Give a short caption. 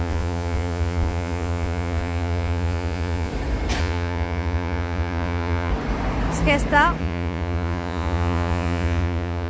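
Steady construction-site machinery hum over a low rumble.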